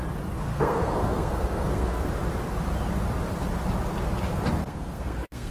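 Steady outdoor background noise, a low rumble with a soft hiss and no distinct events. It drops out briefly near the end.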